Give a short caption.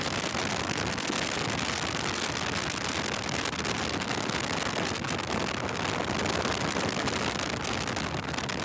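Freight train passing close by: the steady rumble and rattle of loaded flatcars' wheels on the rails.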